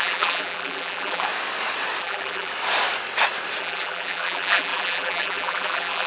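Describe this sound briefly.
A burning Peugeot van being doused with a fire hose: a steady hissing rush of water spray and steam on the fire, broken by several sharp pops and cracks from the burning vehicle.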